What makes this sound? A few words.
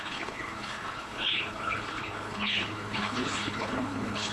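parrot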